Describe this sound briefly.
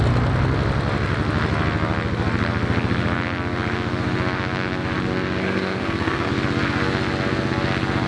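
Cessna T210M Turbo Centurion's turbocharged Continental six-cylinder engine and propeller running steadily at low power on the ground.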